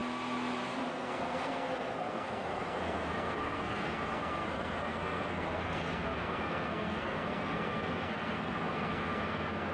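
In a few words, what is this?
tractor engine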